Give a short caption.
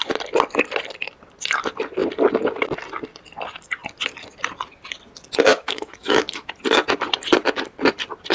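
Close-up mouth sounds of eating spicy sauce-coated enoki mushrooms: a steady run of wet crunching and chewing, with many quick irregular crunches.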